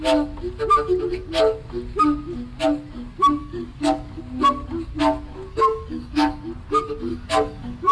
At the theatre square. The sound of the water orchestra's pump organs here performed in a shortly documented session performed by visitors and theatre members.
soundmap d - topographic field recordings and social ambiences